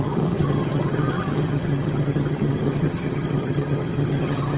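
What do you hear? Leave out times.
A steady low engine hum throughout.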